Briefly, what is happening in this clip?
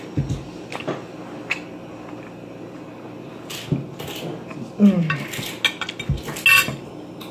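A metal spoon clinking and scraping against a plate during a meal, in scattered irregular clicks.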